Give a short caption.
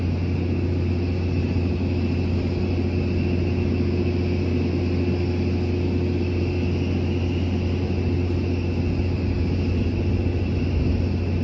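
An engine running steadily at constant speed: a low, even drone with a fainter steady whine above it.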